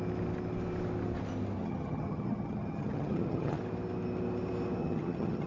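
Orion VII NG hybrid-electric city bus heard from inside while under way: a steady drivetrain hum with a thin high whine over it. The pitch of the hum shifts about one and a half to three seconds in as the bus changes speed.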